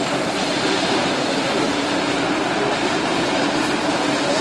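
Steady engine drone from fire engines running at a fire scene.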